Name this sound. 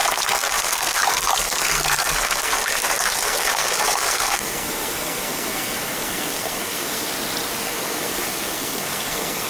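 stream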